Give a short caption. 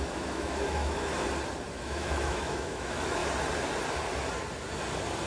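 Revolving-carpet snowboard simulator running: a steady low rumble from the moving belt.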